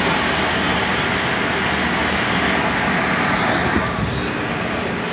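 Steady, loud mechanical noise of running plant and vehicles. It eases slightly about four seconds in, with a brief knock.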